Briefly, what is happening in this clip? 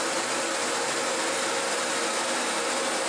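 A drill press and its dust-extraction vacuum run steadily while the bit bores into a wooden block.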